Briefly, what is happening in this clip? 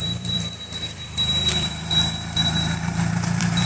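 Small bells on walking cattle clinking and ringing in short, repeated high rings, over the low hum of a slow-moving car.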